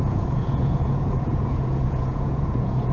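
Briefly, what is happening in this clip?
Car driving at a steady speed, heard from inside the cabin: a steady engine hum with road and tyre rumble.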